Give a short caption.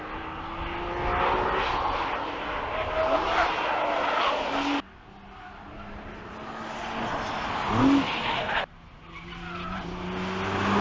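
2022 Nissan GT-R's 3.8-litre twin-turbo V6 engine and exhaust at speed on a race track, in several passes. The revs climb and drop again as the car comes by, and the sound swells and fades.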